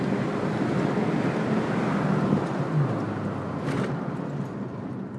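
Car engine and tyre noise heard from inside the cabin while driving, steady, with a short tick about three and a half seconds in, fading near the end.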